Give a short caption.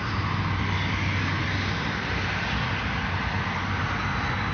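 Steady roar of road traffic, a loud even rumble with no distinct events.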